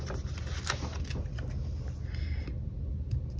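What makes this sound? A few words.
voice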